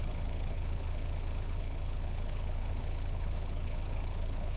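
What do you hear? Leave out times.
Volvo D7C diesel engine of a Volvo B7TL double-decker bus running under way, heard from inside the passenger saloon as a steady low drone.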